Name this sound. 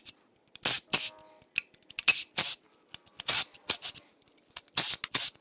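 cordless ratchet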